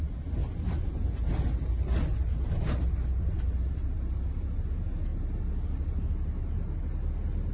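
Car driving, heard from inside the cabin: a steady low rumble of road and engine, with four light knocks between about a half and three seconds in.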